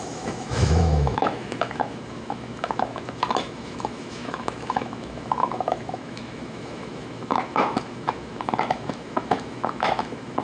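Golden retriever gnawing a hard chew bone: irregular crunching, clicking bites and teeth scraping, busiest near the end. A brief low-pitched sound about half a second in.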